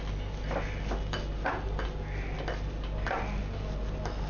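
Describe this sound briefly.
Hand kneading flour dough in a glass bowl: soft squishing and rubbing, with scattered sharp clicks and taps against the glass. A steady low hum runs underneath.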